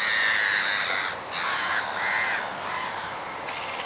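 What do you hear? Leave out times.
Birds calling.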